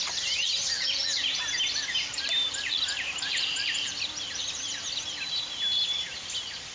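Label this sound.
birds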